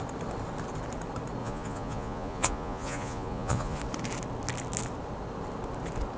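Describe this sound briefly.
Computer keyboard being typed on in irregular runs of light key clicks, with a few sharper, louder clicks standing out, over a faint steady hiss.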